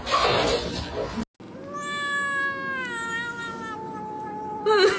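A domestic cat's long meow, its pitch sliding slowly downward over about three seconds, followed near the end by a loud, wavering yowl. A short burst of noise comes first, in the opening second.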